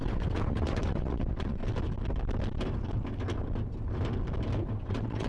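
Wind buffeting the microphone over the rumble of a rubber-tyred sled-dog training cart rolling on gravel, with many short rattles and clicks from the cart and stones.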